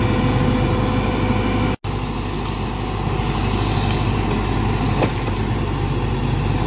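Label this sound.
backhoe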